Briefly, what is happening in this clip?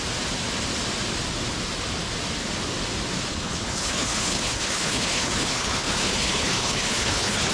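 Water rushing steadily through a small sluice weir and churning into a stone basin below, a loud continuous rush with no breaks.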